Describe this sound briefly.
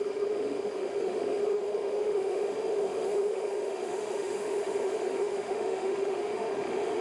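London Underground 1995 Stock tube train pulling out of the platform.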